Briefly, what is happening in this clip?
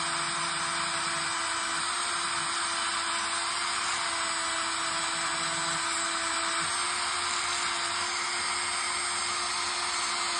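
Small cordless rotary tool with a cut-off wheel running at a steady high whine, grinding through the plastic housing of a sensor.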